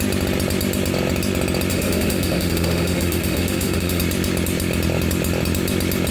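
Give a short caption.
Shindaiwa S35 brushcutter's 35cc two-stroke engine, 36 mm bore, running at a steady speed just after being pull-started.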